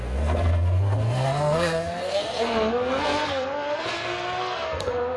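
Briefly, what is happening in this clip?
Ferrari 599 GTO's V12 idling.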